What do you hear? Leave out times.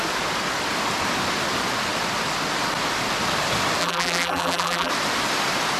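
A river in flood, swollen by rain and snowmelt, its water rushing past in a steady, unbroken noise.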